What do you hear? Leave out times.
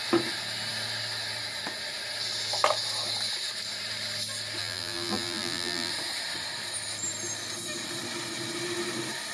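Scattered clicks and clacks of metal kitchen tongs gripping and knocking small plastic toy trash bins on a concrete floor.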